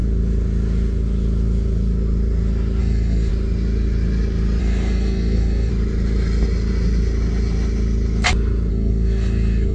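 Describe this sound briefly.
A steady low mechanical hum.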